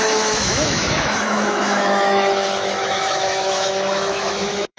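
Loud engine roar with a steady droning tone that sets in about one and a half seconds in. The sound cuts out abruptly near the end.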